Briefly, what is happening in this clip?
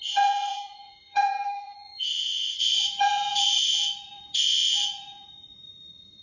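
Fire alarm horn-strobes sounding after a manual pull station is pulled, blasting in a repeating on-off pattern.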